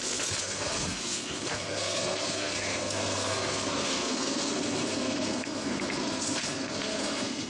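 Shaft winch running with a steady mechanical whine as the hoist rope is let back down; it stops near the end. A sharp knock about one and a half seconds in.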